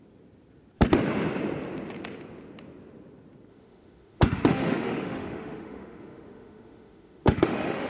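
Brothers Pyrotechnics Engine No.9, a 16-shot 500-gram fireworks cake, firing: three loud booms roughly three seconds apart, each followed by a rumbling echo that fades over a couple of seconds, with a few faint crackles between them.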